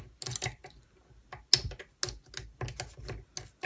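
Lock pick and tension tool working in the keyway of a drilled Ultion 3-star euro cylinder: irregular sharp metal clicks and taps as the pins are worked and the core is turned.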